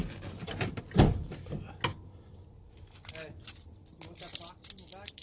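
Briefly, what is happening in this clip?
A set of keys jangling among irregular clicks, knocks and handling noises as a pickup truck's door is opened and someone climbs into the cab.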